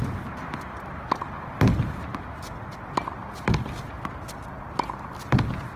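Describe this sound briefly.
Tennis ball hit against a practice wall in a steady solo rally: racket strikes, the ball hitting the wall and bouncing on the hard court.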